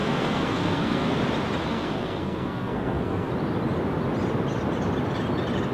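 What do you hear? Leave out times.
Steady rushing outdoor background noise.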